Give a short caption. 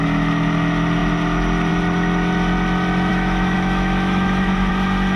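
Motorcycle engine running at a steady cruise under a rush of wind and road noise.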